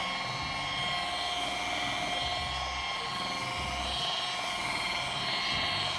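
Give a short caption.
Handheld electric rotary polisher running at a steady speed, its buffing pad spinning against a car's painted bonnet as the paint is buffed.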